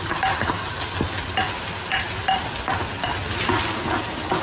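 A plastic spatula clicking and scraping as thick gravy is scraped from a bowl and spread in a nonstick frying pan, with faint sizzling underneath. The light clicks come about two or three a second.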